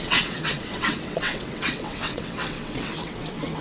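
A dog panting and whimpering, with a quick breath or whine about every third of a second.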